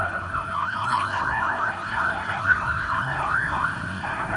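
Emergency vehicle sirens in a rapid yelp, their pitch sweeping up and down about three to four times a second, more than one sounding at once, over a low engine hum.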